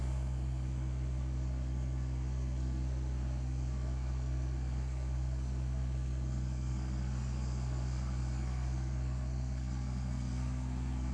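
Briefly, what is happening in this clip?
Kubota LX2610 compact tractor's three-cylinder diesel engine running steadily at an even speed.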